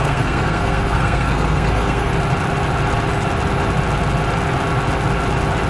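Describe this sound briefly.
Steady hum of an idling vehicle, with a few faint steady tones on top and no change throughout.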